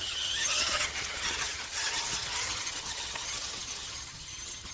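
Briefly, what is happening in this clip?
Small RC crawler's electric motor and gears whining, rising and falling with the throttle as it climbs over a pile of logs.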